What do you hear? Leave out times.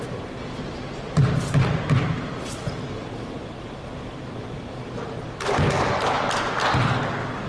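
Basketball bouncing on a gym floor: single thuds and a quick run of dribbles, echoing in the hall.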